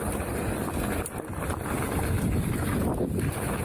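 Wind buffeting an action camera's microphone over the rumble of mountain bike tyres rolling fast on a gravel trail, with a few short rattles and knocks from the bike.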